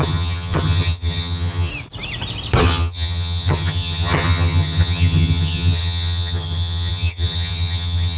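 A few sharp thuds of a basketball hitting an outdoor sport court, over a steady high drone of insects and scattered bird chirps. The thuds fall in the first half, the loudest half a second in and two and a half seconds in.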